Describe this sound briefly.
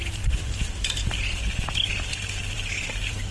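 Birds chirping.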